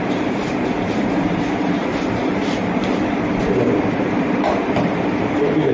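Steady low hum and room noise, with faint background voices and two brief clicks a little before the end.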